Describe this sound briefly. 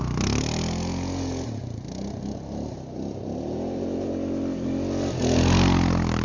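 ATV (quad bike) engine revving hard as it laps a dirt track, its note rising and falling again and again as the rider accelerates and backs off.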